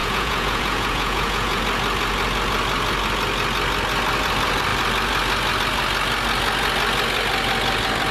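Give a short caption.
Tow truck running steadily at close range.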